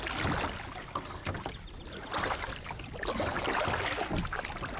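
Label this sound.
kayak paddle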